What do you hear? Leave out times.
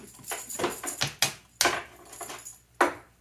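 Metal lamp chain clinking and rattling as it is handled and wire is threaded through its links: irregular light clicks of link against link.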